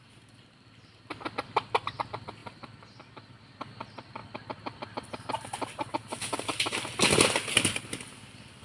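Wild-junglefowl-cross rooster giving a long, rapid run of short clucks, about eight a second, followed by a short, louder rustle near the end.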